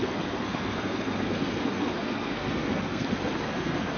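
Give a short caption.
Steady, even rushing background noise.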